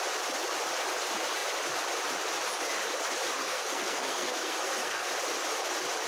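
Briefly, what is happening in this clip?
Fast-flowing mountain stream rushing over rocks in a small cascade: a steady, even rush of water with little deep sound.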